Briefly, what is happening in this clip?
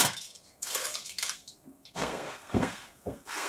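Aluminium foil and a metal baking tray being handled at a toaster oven: a run of separate rustles and clatters.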